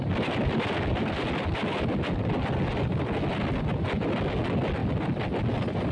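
Wind buffeting the microphone, mixed with the steady rushing noise of a moving express train.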